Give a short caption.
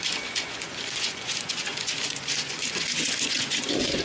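Light, rapid clicking and scraping of a steel brake line flare nut being worked by hand into the master cylinder port while the threads are coaxed to catch.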